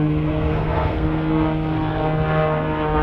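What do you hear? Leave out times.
The MXS-RH aerobatic monoplane's piston engine and propeller running hard overhead through aerobatic manoeuvres. The pitch slides up and down several times as power and airspeed change.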